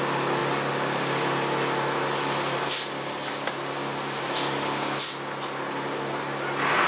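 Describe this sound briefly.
A steady machine hum holding several unchanging tones.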